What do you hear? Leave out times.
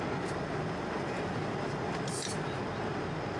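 Steady, loud roar of a jet airliner cabin, with a couple of faint clicks.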